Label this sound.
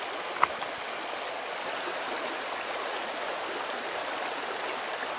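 river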